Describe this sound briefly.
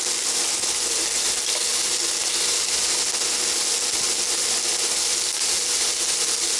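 Shrimp sizzling in hot coconut oil in a cast-iron skillet as they are laid in with metal tongs.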